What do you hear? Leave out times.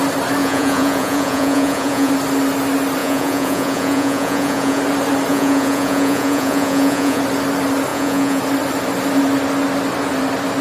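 Machinery of a continuous snack-food fryer line running: a steady hum with one constant tone over a broad rushing noise.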